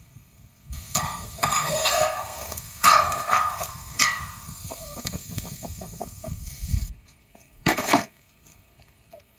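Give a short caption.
Food frying in a pan with a steady sizzle while a utensil scrapes and knocks against the pan. It comes in two stretches that start and stop abruptly.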